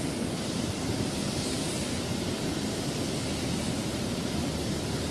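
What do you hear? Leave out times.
Steady rush of floodwater pouring over a weir and cascading down its face.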